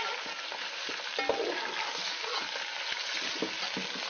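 Raw mutton pieces and bones sizzling in hot oil with onions in a large metal pot. They are being stirred with a perforated metal spoon, which scrapes and knocks against the pot a few times.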